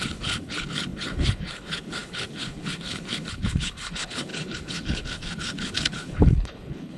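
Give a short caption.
Folding pruning saw cutting through a thin wooden pole.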